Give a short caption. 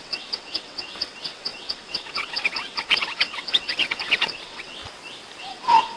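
Bulbul calling in bursts of quick chattering notes.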